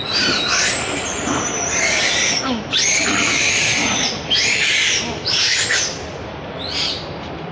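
Young macaque screaming in distress while an adult holds it back by the tail: a run of about six high, shrill screams, the longest lasting about a second and a half from about three seconds in.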